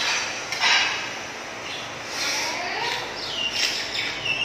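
A few short crackly rustles, loudest about a second in, as a cabbage-leaf wrap of krill is handled and bitten. Birds chirp in the background, and an insect's steady high trill starts near the end.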